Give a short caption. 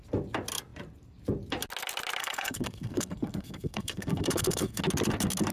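Socket ratchet working the pitman arm nut loose on a steering box. There are a few separate metal clinks.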